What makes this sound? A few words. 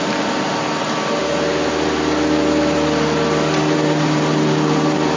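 excavator engine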